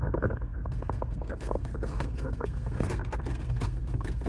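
Cardboard takeout box being opened by hand, its paperboard flaps and handles crackling and scraping in quick irregular clicks, over a low steady hum.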